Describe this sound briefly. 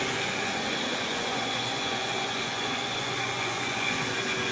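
Compact electric floor scrubber running steadily on a wet hardwood floor: a continuous motor drone with a faint high whine.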